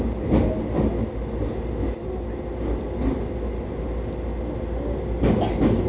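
Two-car train running, heard from inside the car: a steady low rumble with a constant hum, and louder rattling knocks about half a second in and again near the end.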